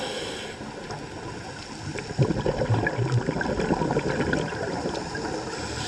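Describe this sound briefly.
A scuba diver's regulator breathing, recorded underwater.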